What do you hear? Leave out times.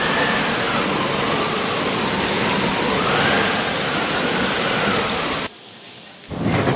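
Storm of wind and rain: a dense, steady rush of rain and gusting wind on the phone microphone.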